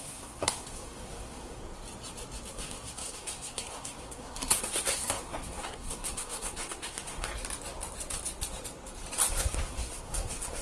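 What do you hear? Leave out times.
Scissors cutting a scalloped edge into a strip of micro-corrugated paper, with irregular snips of the blades as the paper is handled.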